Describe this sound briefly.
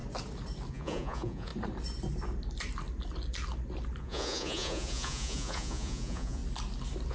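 Close-up eating sounds: chewing and biting a mouthful of rice and egg, with many small wet mouth clicks, while fingers mix rice on a steel plate.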